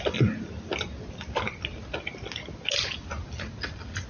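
A person chewing and biting a slice of pizza, with irregular wet mouth clicks and smacks and one louder click about three seconds in.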